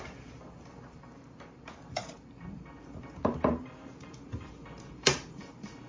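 Metal kitchen tongs clicking and tapping against a nonstick air fryer basket and a ceramic plate as breaded shrimp are lifted and set in. There are a handful of scattered clinks, the sharpest near the end.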